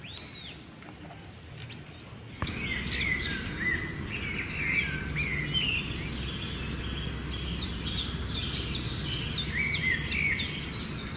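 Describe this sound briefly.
Birds calling and chirping in the trees.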